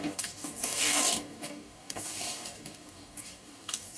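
Metal spatula scraping and rubbing against the inside of a metal kadai as it pushes fish and bay leaves around in oily masala, in irregular strokes that are loudest about a second in.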